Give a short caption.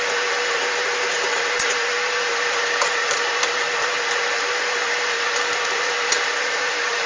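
A small electric forge blower runs with a steady whine.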